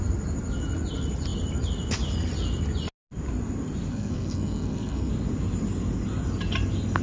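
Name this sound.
rooster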